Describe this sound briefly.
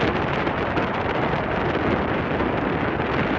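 Wind buffeting the microphone over the steady rush of the Staten Island Ferry under way.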